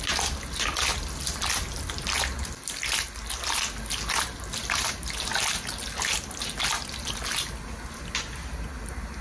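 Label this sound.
pasta tossing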